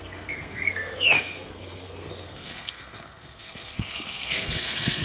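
Birds chirping in short calls, one sliding up and down in pitch, then a rustling and crackling of pea plants being handled and pulled, with a few dull thumps near the end.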